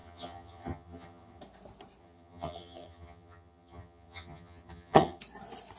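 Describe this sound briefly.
Scattered light clicks and knocks from a pair of metal scissors being handled against a rubbery squishy toy over a plastic tub.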